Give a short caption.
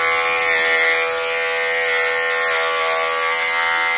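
Electric pet clipper fitted with a #40 blade, running steadily as it shaves the short hair around a dog's ear: an even, continuous buzzing hum of constant pitch.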